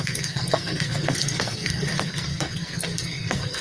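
Water drops tapping at irregular intervals onto the camp shelter after the rain, as scattered sharp ticks, a few louder than the rest, over a faint steady background.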